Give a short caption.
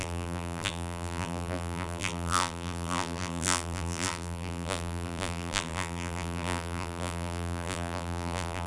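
A person chewing food close to the microphone.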